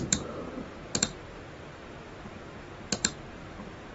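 Three quick double clicks of a computer mouse, spaced a second or two apart, in otherwise near silence.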